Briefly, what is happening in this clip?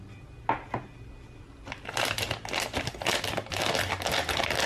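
Scissors cutting open a thin plastic bag of kinetic sand.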